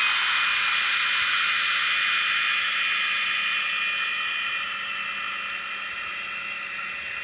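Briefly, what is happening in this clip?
Cordless drill running with a mechanical pencil chucked in, spinning the pencil as it draws on paper.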